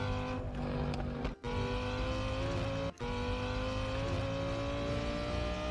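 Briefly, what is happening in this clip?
Sports-car engine sound accelerating.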